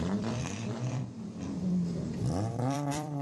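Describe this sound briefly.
Bozozoku-style modified cars with straight-through exhausts revving their engines over and over as they roll past one after another, the pitch swelling up and dropping back in quick rhythmic blips.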